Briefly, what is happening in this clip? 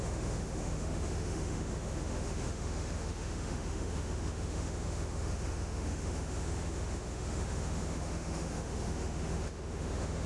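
Tour riverboat's engine running steadily as a low hum, with water rushing past the hull and wind on the microphone.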